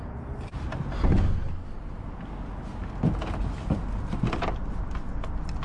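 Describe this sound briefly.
Compost being rubbed and scraped across a wire-mesh sifting screen of galvanized hardware cloth in a wooden frame, by gloved hands and a garden hoe. It comes as a run of irregular scrapes and rattles.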